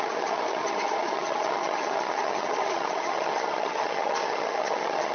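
Frying grease heating in a skillet: a steady sizzling hiss with many faint, quick crackles.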